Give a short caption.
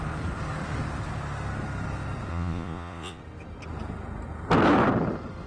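Motorcycle engine running steadily while riding.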